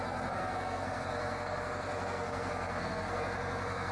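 Semi-truck tractor's diesel engine idling steadily.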